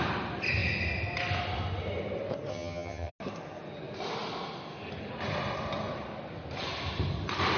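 Badminton doubles play in a reverberant hall: racket strikes on the shuttlecock and thuds of players' footwork on the court, with two brief high squeaks of shoes on the court surface.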